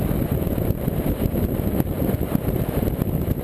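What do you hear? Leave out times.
A Cigarette Gladiator powerboat running at speed: a deep, steady rush of engine and water noise, with wind buffeting the microphone.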